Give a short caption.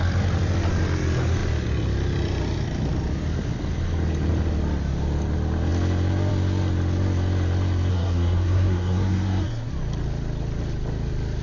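Motorcycle engine running under way on a dirt track, heard from on board.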